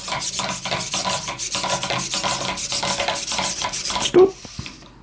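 Bittle robot dog's servo motors whirring and clicking as it steps, its feet tapping on a hard tabletop. A single thump about four seconds in, after which the servo noise dies down.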